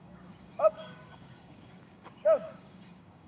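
Two short shouted push-up commands ('up', then 'down') from a drill instructor calling the pace, one about half a second in and one near the end, over a low steady outdoor background.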